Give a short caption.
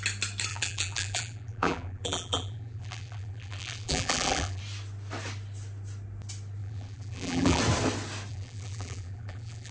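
Kitchen utensils clinking and knocking against dishes.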